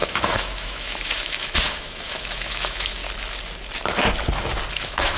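A hand crushing and crumbling dry gym chalk chunks and powder: a continuous gritty crunching with sharper cracks now and then, the loudest about one and a half seconds in and again near the end.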